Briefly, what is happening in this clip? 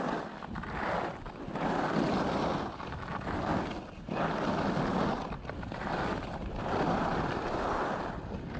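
Wind rushing over the microphone of a skier's camera, mixed with skis sliding on packed snow, during a downhill run.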